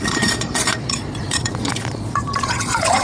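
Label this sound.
pouring water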